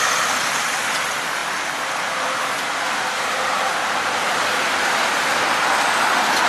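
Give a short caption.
Steady noise of road traffic, swelling and easing slowly as vehicles pass.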